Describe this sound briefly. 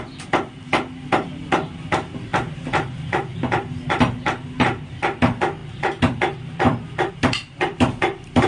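Butcher's cleaver chopping goat meat on a wooden log chopping block.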